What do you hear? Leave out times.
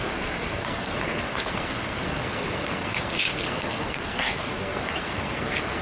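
Ragdoll cat squirming and rubbing itself on a glass-topped table: a handful of short, soft sounds over a faint steady hiss.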